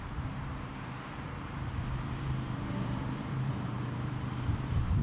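Road traffic: a motor vehicle's engine running steadily close by over a wash of traffic noise, with a deeper rumble swelling near the end.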